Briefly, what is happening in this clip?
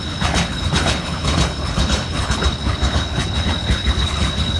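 Slow-moving freight train passing close by.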